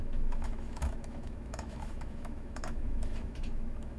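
Computer keyboard keys being tapped, about fifteen faint, irregular clicks.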